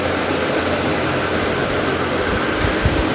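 Steady, even background noise like a hiss, with no distinct events.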